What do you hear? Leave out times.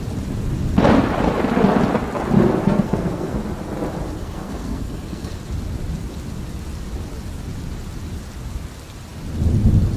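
Thunderstorm.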